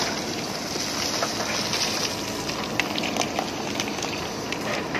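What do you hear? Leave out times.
JCB backhoe loader's diesel engine running steadily under load as the backhoe bucket digs and scrapes through loose broken stone, with repeated clatter and knocks of rock against steel.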